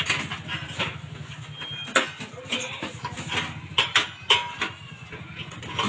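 Steel floor-deck installation work: irregular sharp knocks and metallic clanks at an uneven pace, over a steady low hum.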